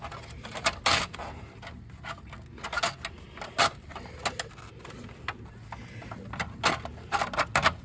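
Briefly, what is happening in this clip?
Plastic hubcap being pushed and knocked onto a steel wheel: irregular sharp clicks and knocks as its retaining clips snap into the rim.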